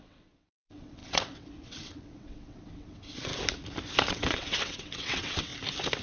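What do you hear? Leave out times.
Paper being handled close up: an envelope torn open and a folded letter unfolded, with tearing, rustling and crinkling.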